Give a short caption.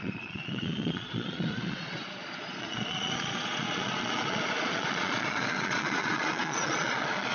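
Ride-on toy car converted to twin Turnigy 540 brushless motors on 3-cell LiPo packs, driving on asphalt.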